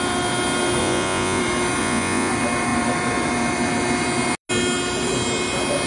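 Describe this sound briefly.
CNC router table running as it cuts plastic sheet: the spindle's steady whine of several tones over a continuous rushing noise.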